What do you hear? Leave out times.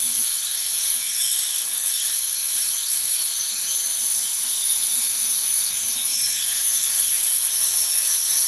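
Angle grinder with an abrasive cut-off disc grinding through a steel disc lock: a steady, high-pitched grinding without a break.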